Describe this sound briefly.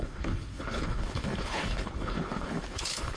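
Wind buffeting the microphone and water moving around a fishing kayak, with a few scattered light knocks.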